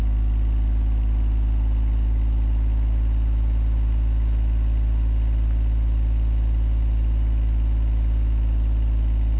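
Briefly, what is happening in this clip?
Ford Freestar V6 exhaust at a steady fast idle of about 2000 RPM, a constant low rumble, while Sea Foam top engine cleaner is drawn in through the throttle body to clear carbon deposits.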